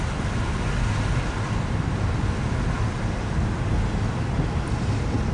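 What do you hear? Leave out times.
A car driving on wet, slushy streets: a steady low rumble of tyres and engine.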